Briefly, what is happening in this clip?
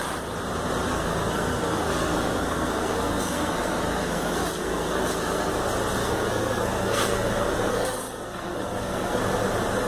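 SUV engine idling steadily.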